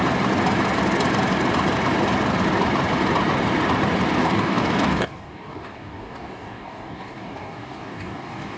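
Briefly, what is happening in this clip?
Class 31 diesel locomotive 31271, its English Electric V12 engine running loud and steady at close range while standing still.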